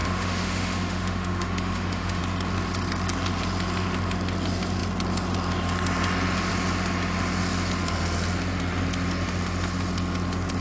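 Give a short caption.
John Deere 4640's turbocharged 7.6-litre six-cylinder diesel engine running at a steady drone as the tractor pulls a Kuhn Knight 2054 Pro-Push manure spreader that is throwing out manure.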